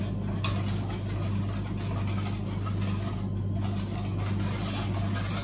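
Wire whisk stirring egg-and-butter batter gently in a stainless steel bowl, giving a soft, irregular scraping and patter, over a steady low electrical hum.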